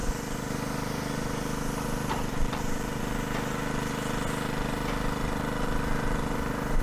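Wind buffeting the microphone: a low, gusting rumble that rises and falls in loudness, with a faint steady hum beneath.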